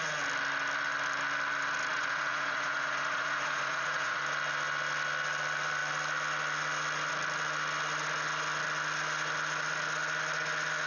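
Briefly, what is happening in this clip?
Honda CBR125R's single-cylinder four-stroke engine running at a steady cruise.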